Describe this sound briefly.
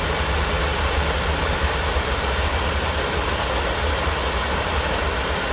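Small waterfall cascading over rock ledges into a pool: a steady rushing of water with a low rumble underneath.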